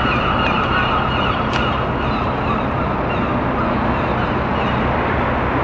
Belfast City Hall
A starting point for locals and tourists, it points us in different directions to go. Whether that is for shopping, drinking, grabbing a quick snack, or finding local tours. Yet, the only thing that truly remains is the scheduled buses that pass in front of the City Hall, and the one lady who feeds a group of seagulls in front of the Burger King.